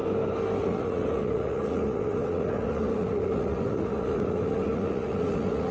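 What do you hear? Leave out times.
Steady droning hum with one constant mid-pitched tone over a background hiss.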